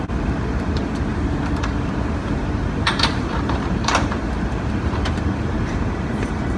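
A few light clicks and taps of hand tools against metal and plastic parts in a car's engine bay, the sharpest two close together around the middle, over a steady low background rumble.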